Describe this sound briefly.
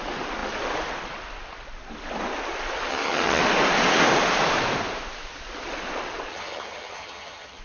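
Small ocean waves lapping onto a sandy beach: a soft steady hiss of water.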